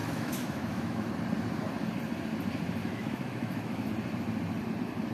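Small go-kart engines running steadily at low speed, a constant low rumble with no revving.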